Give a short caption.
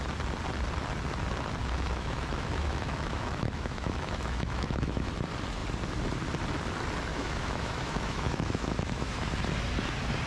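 Steady rain falling and pattering on surfaces.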